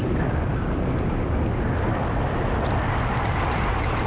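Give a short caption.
Wind rushing over the camera microphone while paragliding in flight: a loud, steady, rumbling buffet.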